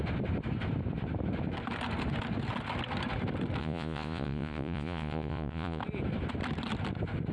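Wind buffeting a phone's microphone on a small fishing boat at sea, over a steady low rumble, with irregular gusty crackles throughout.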